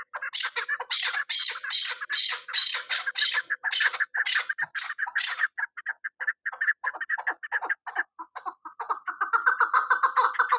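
Chukar partridge calling: a long run of rapid repeated chuck notes, loudest in the first half, thinning around the middle, then building back into a fast, even series near the end.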